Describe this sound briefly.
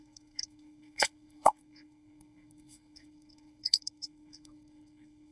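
Light clicks and taps of hand work on a ceiling fan motor's wiring: a screwdriver in the plastic terminal block, wires and a plastic cover being handled.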